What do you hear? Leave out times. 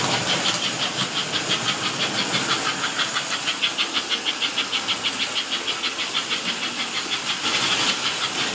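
American Flyer S-gauge model trains running on tinplate track: a steady mechanical whirr and rattle of motors and wheels with a fast, even pulsing hiss, swelling a few times as a train passes close.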